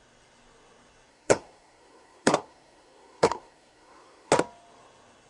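Four sharp knocks, evenly spaced about a second apart, each with a brief ring after it.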